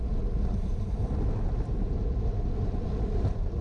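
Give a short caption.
Steady wind rumble buffeting a GoPro's microphone on a bicycle ridden at race speed, with a few faint ticks.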